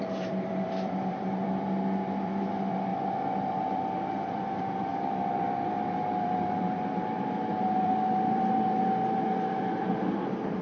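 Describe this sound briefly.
E231-series electric train heard from inside a motor car.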